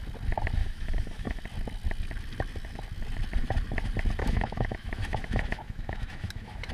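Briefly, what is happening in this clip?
Giant Trance Advanced full-suspension mountain bike descending rough dirt singletrack at speed: a continuous low rumble from the tyres over the trail, with many irregular rattles and knocks as the bike clatters over roots and bumps.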